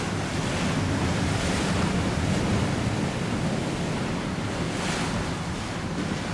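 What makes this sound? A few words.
wind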